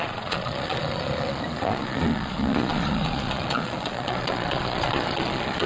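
Suzuki Vitara crawling slowly over a rough track of dirt, stones and dry leaves. Irregular sharp clicks and crackles come from the ground under its tyres, a few a second, over a faint low engine hum.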